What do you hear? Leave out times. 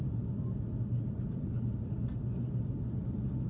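Steady low drone of an airliner in flight heard inside the passenger cabin: jet engine and airflow noise, constant in level and pitch.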